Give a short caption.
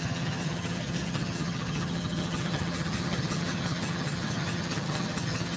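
Vespa PTS scooter's two-stroke single-cylinder engine idling steadily on its newly fitted carburettor.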